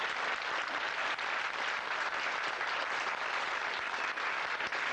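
A crowd applauding: dense, steady clapping from many hands.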